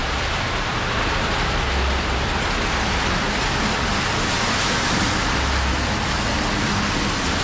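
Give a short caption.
Vehicle driving through a concrete tunnel over wet, muddy ground: a steady low rumble of engine and tyres under a constant hiss.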